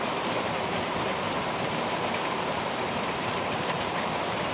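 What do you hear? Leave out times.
Steady rain pouring onto leafy garden plants and the ground, with streams of water running off the foliage.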